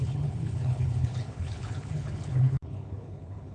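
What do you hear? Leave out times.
Water pouring and sloshing into a steel kadhai of fried fish pieces and masala, with a spoon stirring.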